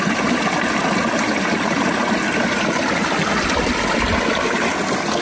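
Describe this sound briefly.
Small, shallow rocky creek trickling steadily over stones.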